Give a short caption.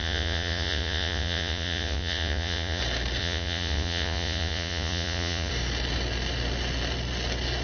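The diesel engine of a Lincoln Dual Maverick 450 engine-driven welder runs with a steady low hum while two welding arcs crackle and sizzle, both of its outputs loaded at once.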